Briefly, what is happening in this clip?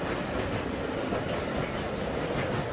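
Long freight train of open box wagons rolling past at close range: a steady rumble of steel wheels on the rails, with repeated clicks as the wheels cross the rail joints.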